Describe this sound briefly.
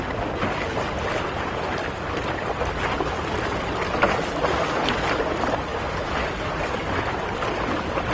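Water splashing and rushing, with many small, irregular splashes over a steady wash.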